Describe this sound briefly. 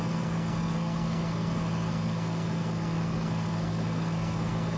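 Light aircraft's piston engine and propeller running steadily, a constant low drone that holds one pitch throughout.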